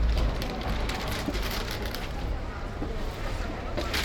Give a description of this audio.
“Outdoor market in the square at the time of covid19” Soundwalk, Chapter LIV of Ascolto il tuo cuore, città. I listen to your heart, city. Thursday April 23rd 2020. Shopping in the open air square market at Piazza Madama Cristina, district of San Salvario, Turin, fifty four days after emergency disposition due to the epidemic of COVID19. Start at 11:27 a.m., end at h. 11:59 a.m. duration of recording 22’10”, The entire path is associated with a synchronized GPS track recorded in the (kml, gpx, kmz) files downloadable here: